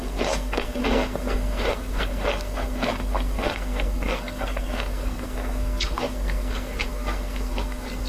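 Close-miked chewing of crunchy potato chips: a dense run of sharp, irregular crunches, several a second.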